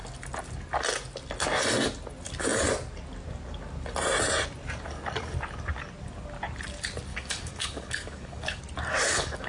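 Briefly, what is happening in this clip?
Close-up eating of black bean sauce noodles: loud, short slurps as strands of noodles are sucked in, repeating at irregular intervals, with quieter wet chewing between.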